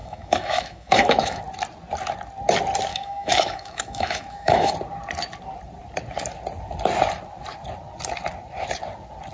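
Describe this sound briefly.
Raw fish chunks being mixed with lemon juice by hand and spoon in a plastic bowl: irregular slaps and clicks as the pieces and spoon knock against the bowl.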